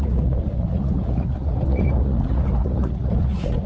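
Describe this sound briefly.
Steady low rumble of wind and water around a small fishing boat at sea, with a few brief clicks and knocks from gear being handled on board.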